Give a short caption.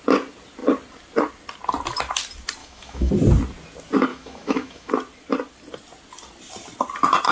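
Close-miked biting and chewing of a chalk block coated in chalk and clay.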